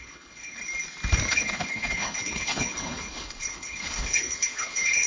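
Mountain bike rolling down a rocky descent: tyres and frame rattling and knocking over rock, with a couple of heavy thumps and a steady high-pitched squeal over it. The noise starts about a second in.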